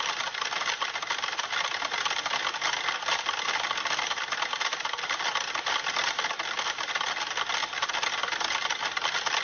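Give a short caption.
About a hundred wind-up pyramid metronomes ticking at once at different tempos, merging into a dense, even clatter of ticks.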